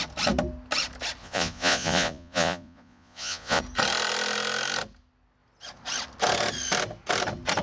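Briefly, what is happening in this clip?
Cordless drill/driver driving screws into wooden deck blocking.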